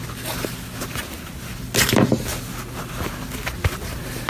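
Hands handling a fabric flat shoe: quiet handling noise with a sharp double click-and-rustle about one and a half seconds in and a few faint ticks after.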